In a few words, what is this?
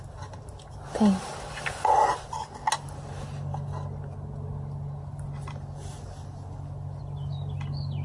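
ambience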